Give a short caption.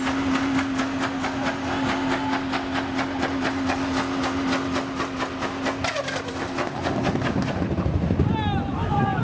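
Car engine revving.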